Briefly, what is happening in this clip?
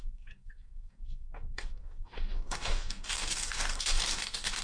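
Foil wrapper of a Panini Donruss Optic basketball card pack crinkling and tearing as it is ripped open by hand, in irregular crackly bursts.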